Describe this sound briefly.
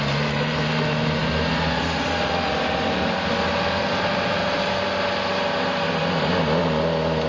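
Opel Frontera Sport's 2.2 DTi diesel engine running under load as the SUV works through mud.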